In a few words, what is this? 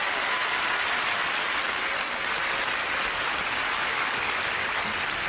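crowd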